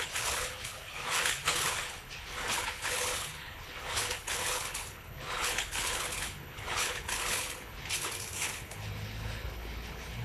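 Vertical ab crunch machine clinking and rattling with each repetition, its metal frame and moving parts giving short clattering bursts, often in pairs. The bursts stop about nine seconds in.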